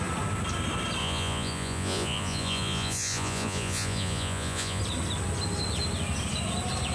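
Small birds chirping over a low, steady outdoor background rumble, with a brief hissing burst about three seconds in.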